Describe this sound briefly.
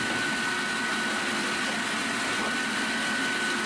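Automated log sawmill running and sawing through a log: a continuous loud mechanical noise with a steady high whine held at one pitch.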